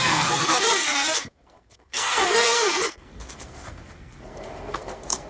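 Dremel rotary tool with a cutting disc cutting through 2-inch PVC pipe, running in two short stretches. Its motor pitch wavers and dips as the disc bites into the plastic. A few faint clicks of plastic being handled follow near the end.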